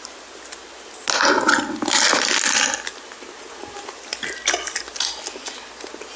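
Plastic bag crinkling as food is handled in it: a loud rustling burst about one and a half seconds in that lasts over a second, then a few shorter crackles.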